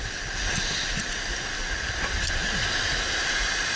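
Wind rumbling on the microphone over the steady hiss of small surf waves washing up the sand.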